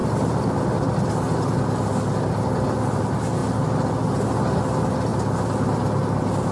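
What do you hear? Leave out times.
Small sailing boat's motor running steadily at one even pitch.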